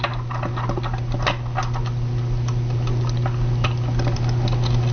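Small, irregular plastic clicks and taps as hands fit and push accessories onto a vintage G1 Transformers Sunstreaker toy, over a steady low hum.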